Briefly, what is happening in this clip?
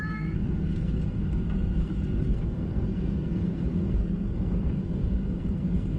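Cabin noise of a Boeing 737-700 taxiing, heard from a window seat beside the wing: the CFM56-7B turbofans' steady low rumble at taxi power, with a faint steady whine above it.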